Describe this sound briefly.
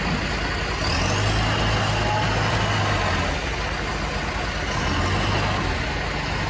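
Diesel engine of a John Deere 310K EP backhoe loader running, growing louder in several stretches as the loader arm raises the bucket and the machine works. A few sharp knocks are heard now and then.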